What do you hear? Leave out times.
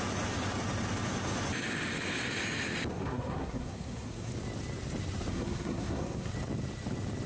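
Ka-52 attack helicopter flying low: its coaxial rotors and turbine engines make a steady rumble. The sound changes abruptly.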